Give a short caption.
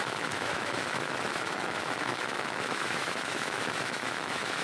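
Heavy rain falling on a flooded paved lane, a steady hiss of rain striking standing water.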